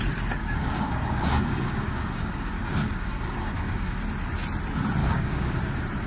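Heavy vehicle engine running steadily, with a few faint knocks.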